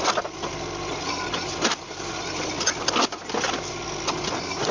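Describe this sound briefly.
NT18K mini excavator's engine running steadily under hydraulic load while its bucket tears into a wooden shed.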